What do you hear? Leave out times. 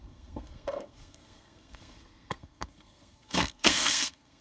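Scattered clicks and knocks as the side panel of a 1988 Honda Transalp XL600V is taken off to get at the air filter.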